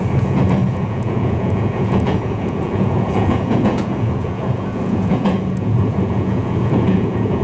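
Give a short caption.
Izukyu 2100 series electric train running at speed, heard from inside the car: a steady rumble of wheels on rails with occasional clicks from rail joints.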